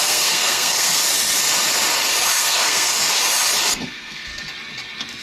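Airbrush spraying paint: a steady hiss of air from the nozzle that starts just after the opening and cuts off sharply about three and a half seconds in.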